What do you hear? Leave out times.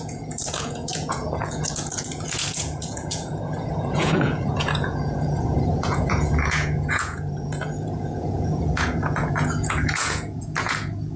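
Rapid plastic clicks and taps of AA batteries being handled and fitted into the battery compartment of an Ashley handheld wireless microphone, over a steady low hum.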